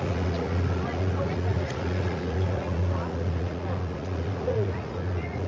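Steady low drone of a boat's engine, swelling about twice a second, with people chatting indistinctly over it.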